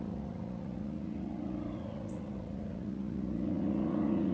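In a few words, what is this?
engine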